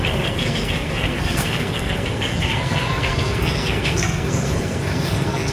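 Outdoor ambience: birds chirp now and then over a steady low rumble.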